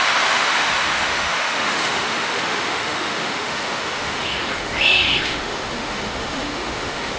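Steady outdoor hiss of woodland ambience that slowly fades, with a short bird chirp about four and a half seconds in.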